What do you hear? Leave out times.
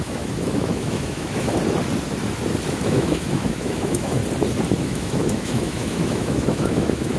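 Wind buffeting the microphone in a steady, gusty rush, with footsteps on a concrete pier walkway.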